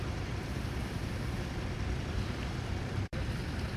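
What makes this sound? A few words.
tractor engine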